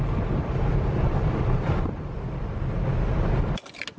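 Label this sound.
keys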